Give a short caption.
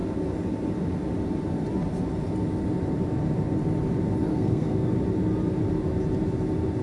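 Cabin noise of a Boeing 767-300ER taxiing: the jet engines' steady low rumble with a constant high whine over it, heard from inside the cabin.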